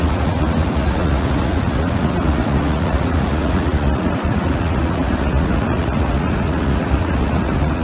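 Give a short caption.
Petrohué waterfalls: white water rushing over volcanic rock in a steady loud rush.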